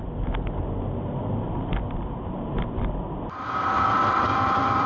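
Car driving, heard from inside the cabin as a steady low road and engine rumble with a few faint clicks. About three and a half seconds in it cuts abruptly to a louder motorcycle engine running in city traffic, with a steady high whine over it.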